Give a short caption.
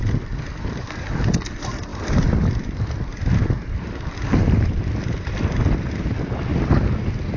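A mountain bike rolling along dry dirt singletrack, its tyre noise and rattles mixed with wind buffeting the action camera's microphone.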